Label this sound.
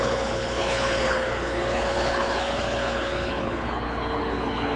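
angle grinder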